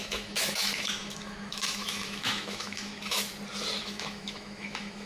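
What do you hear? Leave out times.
Close-up mouth sounds of eating blue swimming crab: a series of short wet slurps, sucks and smacks as the meat is pulled from the shell and chewed.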